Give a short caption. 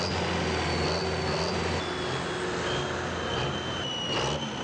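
Ford 9600 super pro farm pulling tractor's turbocharged diesel running flat out under load, at a steady pitch.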